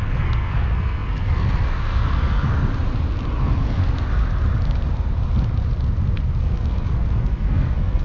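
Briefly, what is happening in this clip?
Wind buffeting the microphone of a camera on a moving bicycle: a steady heavy low rumble, with a hiss that swells and fades a few times.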